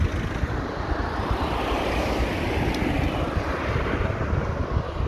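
Engine noise of a passing vehicle, swelling over the first couple of seconds and fading away, over a steady low rumble.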